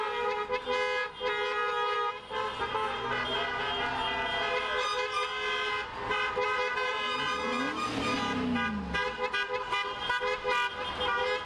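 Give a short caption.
Several car horns honking in long and short overlapping blasts as a line of cars drives slowly past, with engine and tyre noise underneath.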